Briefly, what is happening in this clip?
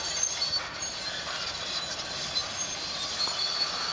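Shantui SD22 crawler bulldozer working with a diesel engine running steadily under load. Its steel tracks give off intermittent high squeals and clanks as it pushes dirt and rock.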